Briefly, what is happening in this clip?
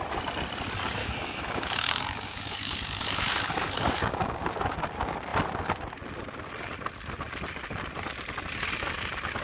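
ATV engine running while riding, with wind buffeting the microphone.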